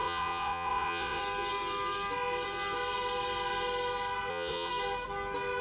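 Several car horns held down together in long, overlapping blasts at different pitches, sounding almost without a break.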